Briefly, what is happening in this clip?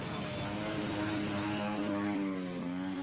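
Motorbike engines running in dense street traffic.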